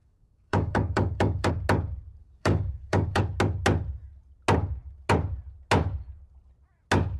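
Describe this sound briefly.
Hammer blows: sharp, repeated strikes, each with a deep thud that dies away quickly, in runs of two to seven hits with short pauses between runs.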